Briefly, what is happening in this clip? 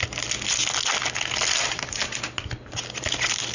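Foil wrappers of 2020 Bowman baseball card packs crinkling and tearing as the packs are opened by hand, a nearly continuous crackle with a few brief pauses.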